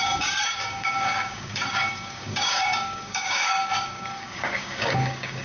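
A metal spoon scrapes fried chopped garlic and hot oil out of a non-stick frying pan into a saucepan of cooked red lentil dal, in repeated scraping, clinking strokes of metal on metal, with the hot oil sizzling as it meets the dal. About five seconds in there is a single louder knock as the pan is set down, and the spoon then stirs the dal.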